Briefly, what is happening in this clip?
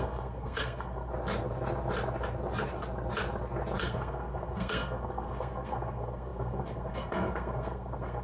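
Kitchen knife dicing an onion on a cutting board: irregular taps of the blade against the board.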